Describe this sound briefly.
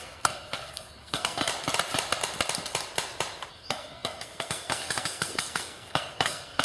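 Footsteps crunching through dry grass, twigs and leaves.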